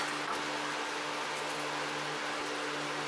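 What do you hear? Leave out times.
A kitchen knife knocking sharply on a cutting board as garlic cloves are smashed and cut.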